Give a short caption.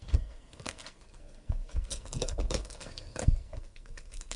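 Scattered small clicks and taps of cards and a plastic card holder being handled.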